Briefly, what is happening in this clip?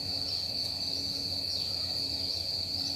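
Crickets trilling steadily in the background, one unbroken high-pitched tone.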